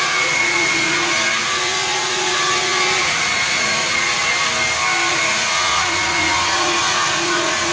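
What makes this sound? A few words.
rotary polisher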